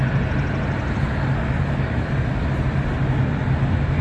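Steady outdoor background rumble of airport and road traffic with a constant low hum, unchanging throughout.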